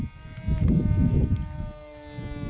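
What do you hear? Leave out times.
Electric motor and pusher propeller of an FX-61 Phantom flying wing.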